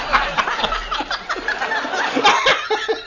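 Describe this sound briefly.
Several people laughing hard at once.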